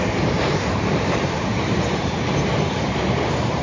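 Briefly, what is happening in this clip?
A Southern multiple-unit passenger train passing through the station at speed.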